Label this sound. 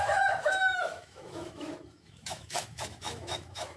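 fish scaling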